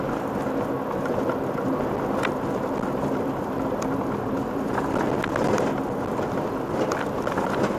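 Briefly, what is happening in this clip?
Steady engine hum and road noise inside a car's cabin while driving at speed on a highway, with a few brief sharp clicks.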